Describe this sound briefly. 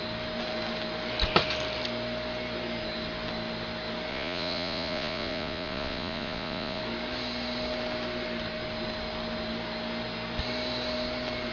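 Green Shark Navigator upright vacuum running steadily while pushed back and forth over carpet, its motor holding a constant whine over a lower hum.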